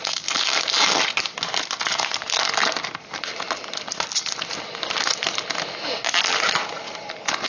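Silver foil trading-card pack wrapper crinkling and being torn open by hand, a dense, continuous run of crackles.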